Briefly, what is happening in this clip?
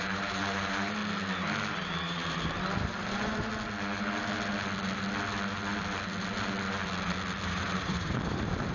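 The four electric motors and propellers of an SK450 quadcopter droning in flight, heard from a camera mounted on the airframe. The drone holds one steady pitch that dips and wavers a few times as the throttle changes, with rushing air noise underneath.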